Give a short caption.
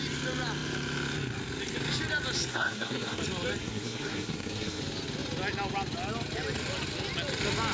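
Dirt bike engines running at low revs in the background, with voices over them.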